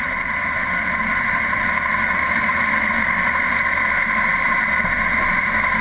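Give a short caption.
A Case IH 8120 combine running loud as it passes close by on a gravel road, with a strong low hum.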